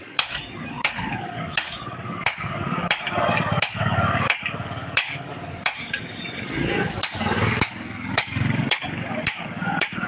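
Hand hammer forging a red-hot steel cleaver blank, cut from a truck leaf spring, on a block anvil: evenly spaced blows about one and a half a second, quickening near the end.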